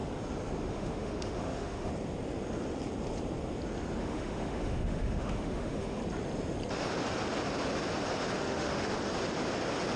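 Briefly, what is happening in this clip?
Steady rush of river water running over rapids.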